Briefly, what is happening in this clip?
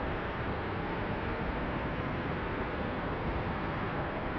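Steady, loud rushing noise heard from a camera riding on an RC model Maule airplane in flight: propeller and airflow over the microphone, with a faint steady hum underneath.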